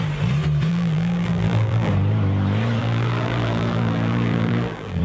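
Classic Range Rover's engine revving hard and held at high revs under heavy load as it tries to drive out of a deep mud rut. Near the end it surges once more, then the revs drop off suddenly.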